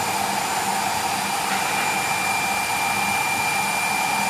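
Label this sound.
CNC machine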